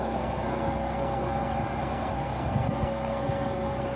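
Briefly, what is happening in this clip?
Aluminium loading ramps clattering as they are put away.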